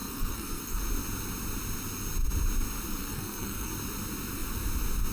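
Steady background hiss with a low rumble from an open microphone, swelling briefly about two and a half seconds in.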